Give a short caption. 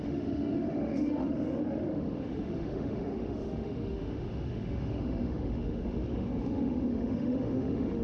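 Water rushing and churning around a round raft on a river rapids ride, with steady wind buffeting on a body-mounted action camera. Riders' voices come through.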